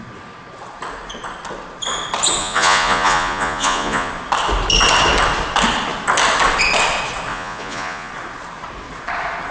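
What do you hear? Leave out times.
Table tennis ball clicking back and forth off the table and rubber-faced paddles in quick rallies, each hit a sharp ping.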